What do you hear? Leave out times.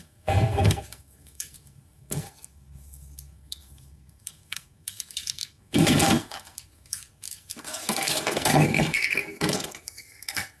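Small hard plastic toy kitchen pieces and a plastic carry case clicking, tapping and knocking as hands handle them, in short irregular bursts with quiet gaps.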